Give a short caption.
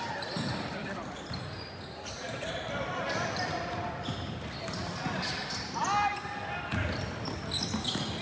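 Basketball being dribbled and bounced on a hardwood court amid the voices of players and spectators calling out, echoing in a large gym.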